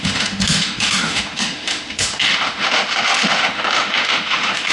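A dog's claws clicking and tapping on a wooden floor as she walks, a quick, irregular run of light clicks.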